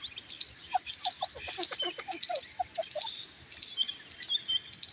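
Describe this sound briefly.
Birds chirping.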